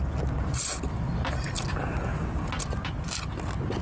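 Rice noodles being slurped and chewed close to the microphone, with a series of short wet mouth clicks and smacks and a hissing slurp about a second in. A low rumble sits underneath and thins out about two seconds in.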